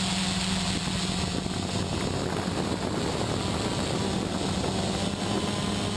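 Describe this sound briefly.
XP2 quadcopter's electric motors and propellers whirring steadily in flight, pitch wavering slightly as the craft manoeuvres.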